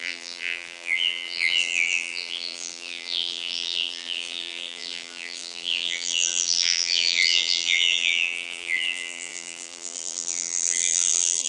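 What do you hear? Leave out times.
Songbirds chirping and trilling over a faint hiss, with a high, buzzy trill now and then.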